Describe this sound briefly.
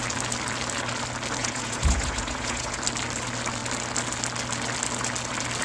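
Pot of lentil stew simmering on a stovetop: a steady, faint bubbling of many small pops and ticks.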